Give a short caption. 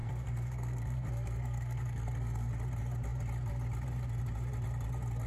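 Supercar engine idling steadily, a loud, unchanging low hum.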